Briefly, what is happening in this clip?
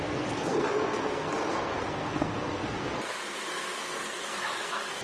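Loud, steady machine-like rushing noise.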